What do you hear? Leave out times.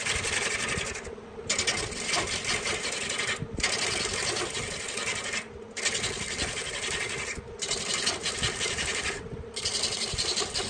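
Woodturning lathe running with a gouge cutting into a spinning glued-up wooden blank: a steady motor hum under a dense, rapid rattling hiss of the tool cutting.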